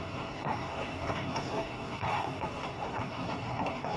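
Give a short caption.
Kitchen knife chopping fried chicken on a plastic cutting board.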